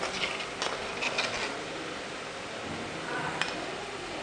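Chopped onions frying in hot oil in a nonstick pan, a steady sizzle, with a few light clinks in the first second and a half and a single click near the end.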